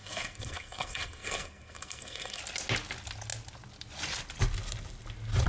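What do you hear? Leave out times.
Hands squishing, poking and folding a thick pearl slime: an irregular run of sticky crackles and air-pocket pops, with a few longer squelches where it is pressed or pulled.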